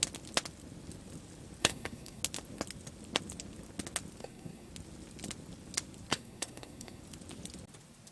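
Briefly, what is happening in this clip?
Wood campfire crackling.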